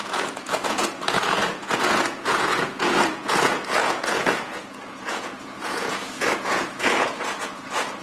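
Serrated bread knife sawing back and forth through the crisp crust of a ciabatta loaf: a rhythmic crackling scrape, about three strokes a second.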